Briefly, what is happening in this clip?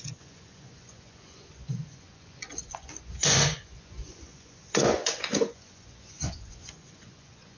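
Hand tools and small parts handled while wiring an electrical box: scattered clicks and rattles.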